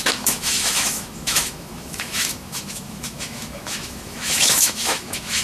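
Irregular short scuffs and swishes from quick footwork on stone paving slabs and a short polypropylene bat swung through the air during strike combinations. The loudest comes about four and a half seconds in.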